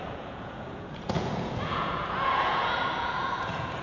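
Volleyball hit hard during a rally, a sharp smack about a second in and a fainter one later, echoing in a large gym hall. Shouting voices swell just after the first hit.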